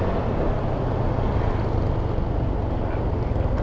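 Honda Click 125i scooter's single-cylinder engine running while under way, mixed with a steady low rumble of wind noise on the helmet microphone.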